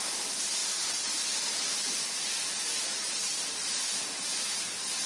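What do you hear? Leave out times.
Fiber laser cutting machine cutting thin sheet metal in flying-cut mode: a steady, loud hiss of assist gas at the cutting head.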